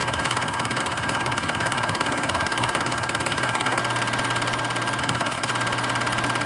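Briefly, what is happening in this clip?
Steady, unchanging hum with a faint constant whine and hiss, with no aircraft or other events in it.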